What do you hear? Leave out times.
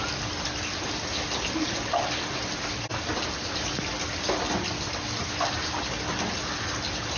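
Rain falling steadily on wet concrete ground, with many individual drops splashing.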